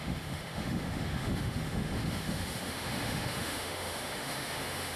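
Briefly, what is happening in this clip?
Outboard motor of a center-console boat running at low speed, a low hum that steps down in pitch a few times, under heavy wind noise on the microphone.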